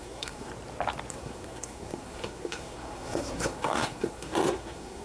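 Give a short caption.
Close-miked eating sounds: quiet chewing with scattered wet mouth clicks.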